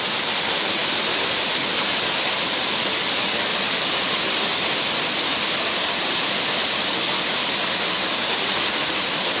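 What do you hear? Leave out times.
Waterfall cascading over boulders: a steady, loud rushing hiss of falling water, unchanging throughout.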